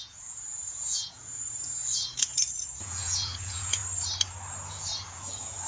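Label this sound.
insects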